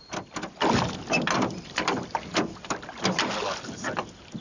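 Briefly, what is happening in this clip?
Rowboat being rowed with wooden oars: a string of irregular knocks and splashes from the oars working in the oarlocks and the water.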